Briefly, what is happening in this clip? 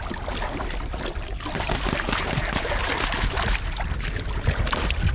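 Shallow marsh water splashing and sloshing as people wade and work in it beside a boat.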